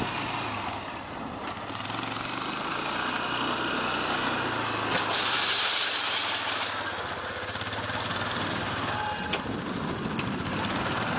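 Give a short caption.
ATV engine running as the quad drives back and forth pushing snow with its front loader bucket, its pitch rising and falling with the throttle.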